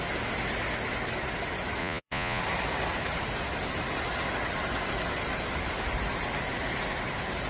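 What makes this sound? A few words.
ambient noise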